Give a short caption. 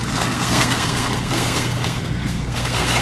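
Steady low hum and hiss of store room noise.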